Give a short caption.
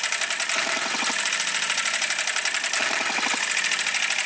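Enjomor 6cc single-cylinder model hit-and-miss engine running on Zippo lighter fuel. It clatters rapidly.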